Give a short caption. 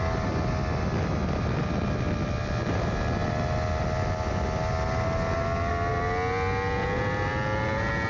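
Yamaha R1's crossplane inline-four racing engine heard from on board at full speed.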